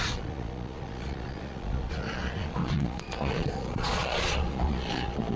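Short rustling hisses and scattered clicks and knocks, busiest in the second half, over a faint low steady hum. The sounds are typical of a person moving and handling things in a small metal compartment.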